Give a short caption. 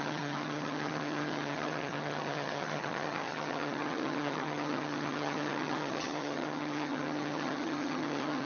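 Olive-processing machinery running steadily, a loud mechanical noise with a constant droning tone.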